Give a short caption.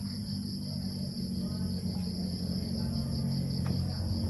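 Crickets chirping in a steady, continuous high-pitched chorus, with a low steady hum beneath.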